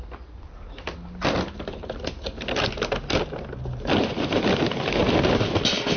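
Handling noise: scattered knocks and steps at first, then from about halfway a bag being gripped and rustled, a dense crinkling with many small clicks.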